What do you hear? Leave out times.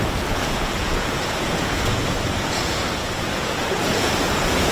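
Choppy sea rushing and splashing along a sailboat's hull under sail in about 22 knots of wind, with wind buffeting the microphone.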